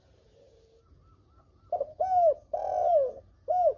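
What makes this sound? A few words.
dove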